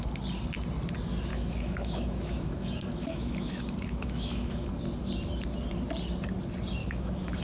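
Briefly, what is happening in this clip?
A cat chewing and eating meat chunks from a metal bowl, with many small irregular clicks and smacks and a few sharper clicks.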